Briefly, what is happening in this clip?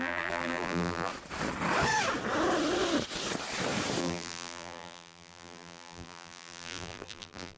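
Tent door zips being pulled open, long rasping zip runs with rustling nylon fabric.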